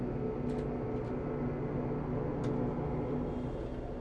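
Steady low drone of a motor ship's engines heard inside a cabin, with a few light clicks.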